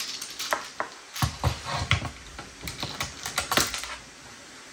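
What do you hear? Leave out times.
Bit screwdriver working screws out of a metal hard-drive enclosure: irregular sharp clicks and short scrapes of metal on metal. Some of the screws are stripped.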